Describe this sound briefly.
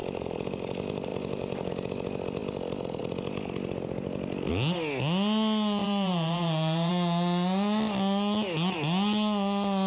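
Gas chainsaw cutting a tree trunk at full throttle, its pitch wavering under load.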